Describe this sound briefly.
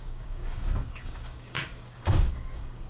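Sealed, shrink-wrapped trading card boxes being put down and handled on a padded table mat: several separate dull thunks.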